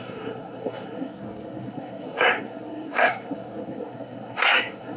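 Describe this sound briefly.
Ceramic chef's knife chopping through carrot strips and knocking on the cutting board.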